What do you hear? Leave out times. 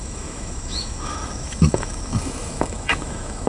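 Insects trill steadily in the woods, a continuous high-pitched drone.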